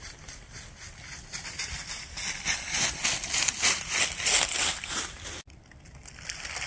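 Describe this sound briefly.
Footsteps crunching through dry fallen leaves, an irregular run of crinkling crunches.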